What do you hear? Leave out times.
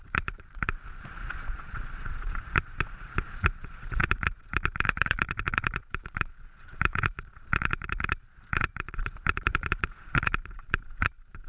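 Mountain bike clattering and rattling over a loose, rocky gravel trail: a dense, irregular run of knocks and jolts, with wind rumbling on the microphone.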